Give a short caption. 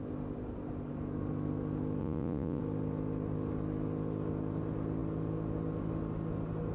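Aprilia Tuono 660's parallel-twin engine running under way on the road.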